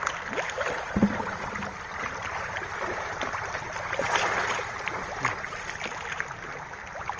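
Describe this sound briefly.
Pond water splashing and gurgling at the surface, a steady wash of many small splashes and sharp ticks.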